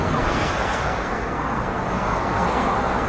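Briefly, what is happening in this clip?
Road traffic along a street.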